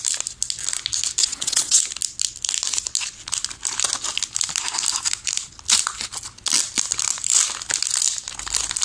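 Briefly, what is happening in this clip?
A foil Pokémon trading-card booster pack is torn open and crinkled in the hands. The wrapper crackles and rustles in quick uneven bursts.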